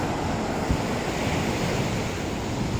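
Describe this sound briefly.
Ocean surf breaking on a sandy beach.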